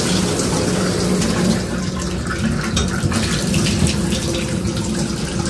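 Water running from a bathtub-shower's tap and splashing steadily into the tub, with a steady low hum underneath.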